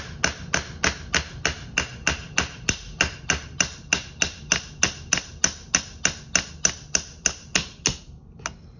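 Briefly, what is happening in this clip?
Small hammer lightly tapping a steel roll-pin punch to drive the bolt catch roll pin out of an AR-15 lower receiver.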